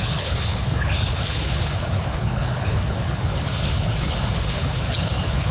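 Outdoor forest ambience: a steady low rumble under an even high hiss, with a few faint chirps and a couple of brief clicks about five seconds in.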